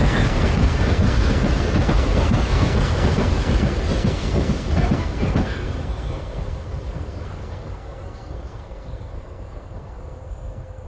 near Allrath, Germany - Close brown coal train
Specially strengthened tracks to take the weight of the brown coal loads run from the mines to the power stations.